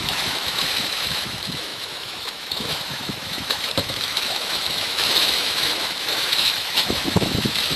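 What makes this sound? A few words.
ocean waves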